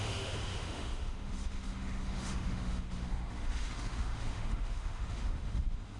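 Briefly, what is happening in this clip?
Diesel engine of a pulling tractor, with a high turbocharger whine.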